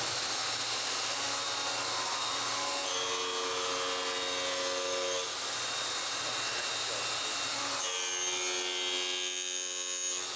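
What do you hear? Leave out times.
Mighty Viper V950 CNC vertical machining center milling a part under flood coolant: the spindle runs steadily and the coolant spray hisses.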